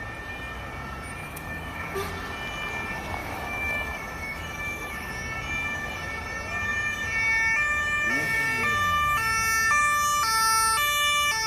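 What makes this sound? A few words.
police siren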